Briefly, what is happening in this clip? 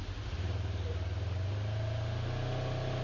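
Motor vehicle engine running while driving, with a steady low rumble.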